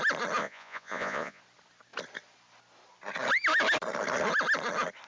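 Horse neighing several times: a burst at the start, a shorter one about half a second in, and a long, wavering whinny from about two and a half to four and a half seconds in.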